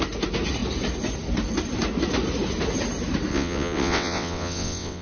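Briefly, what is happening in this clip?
R32 subway train pulling out of the station and passing close by: a steady heavy rumble with wheels clicking rapidly over the rail joints.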